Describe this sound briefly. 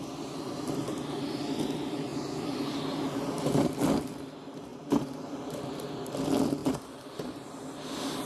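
Vacuum cleaner running steadily over a rug, its motor drone broken by frequent sharp clicks and crackles.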